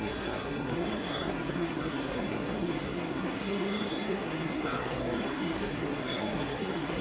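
Steady, unbroken roar of busy city street traffic.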